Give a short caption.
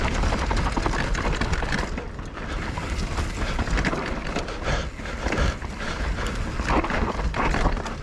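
Mountain bike running down a rough dirt trail: wind rushing over the camera microphone, tyres crunching on dirt, and frequent rattles and knocks of the bike over bumps.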